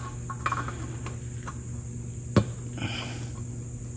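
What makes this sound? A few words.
hand tools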